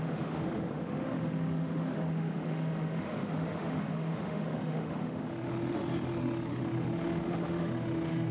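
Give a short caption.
Wind buffeting and water rushing under speeding powerboats.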